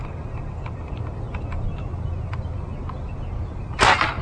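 A single shot from a Crosman 760 Pumpmaster pump-up air rifle: a sharp pop about four seconds in, followed a moment later by a fainter knock, after a few seconds of quiet outdoor background.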